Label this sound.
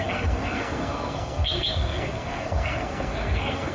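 bulbul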